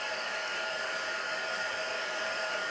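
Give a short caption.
Embossing heat tool blowing hot air steadily, a rush of air with a thin steady whine, melting embossing powder on a stamped sentiment.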